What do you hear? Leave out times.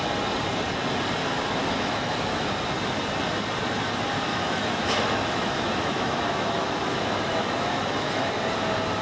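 Steady, loud mechanical roar of offshore platform machinery on the outer deck.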